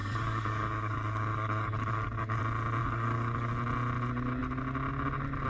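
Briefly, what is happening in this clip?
Motorcycle engine running at road speed close to the microphone, its pitch climbing and dropping several times as the bike speeds up, changes gear and slows, over a steady rush of wind noise.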